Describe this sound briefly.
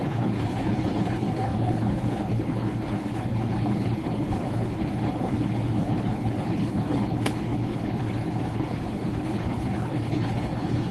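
Steady cabin hum inside a Boeing 777-300ER on the ground, its GE90 engines running at idle: a constant low drone that neither rises nor falls.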